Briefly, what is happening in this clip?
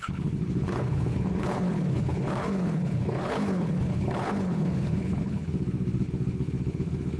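Kawasaki ER-6's parallel-twin engine running through an IXIL full exhaust system, idling loudly with repeated throttle blips.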